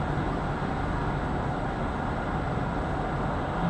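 Steady road and engine noise of a moving vehicle heard from inside its cabin, with a steady low hum joining near the end.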